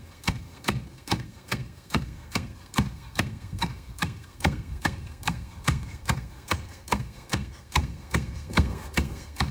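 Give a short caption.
Two long wooden pestles pounding pearl millet (mahangu) in a wooden mortar, striking in turn.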